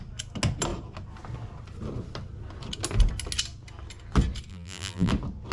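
Metal adjustable pliers clicking and clinking against the refrigerant fittings and copper tubing of an air handler's evaporator coil as they are set on and grip a fitting. Irregular sharp clicks, with a few duller knocks, over a steady low hum.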